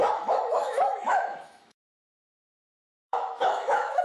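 A dog barking repeatedly in short barks, in two runs split by a sudden dropout of about a second and a half.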